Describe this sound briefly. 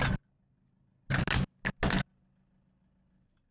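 Hard plastic toys cracking and crunching under a car tyre.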